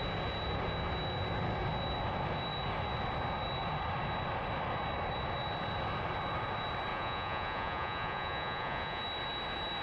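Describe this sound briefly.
Boeing 747-400's four jet engines at taxi power: a steady jet roar with a high, even whine on top.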